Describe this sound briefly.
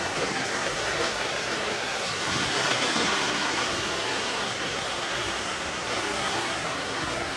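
Small Black Sea waves lapping and washing up onto a sandy shore.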